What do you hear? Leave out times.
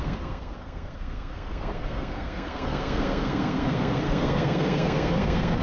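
Sea waves washing on the shore, with wind buffeting the microphone.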